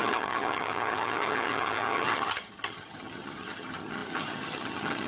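Electric tabletop stone wet grinder running, its stone rollers grinding soaked rice and urad dal into batter with a steady motor hum. The sound starts abruptly, and there are a brief dip and a couple of knocks about two and a half seconds in.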